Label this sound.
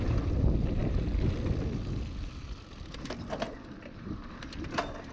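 bicycle riding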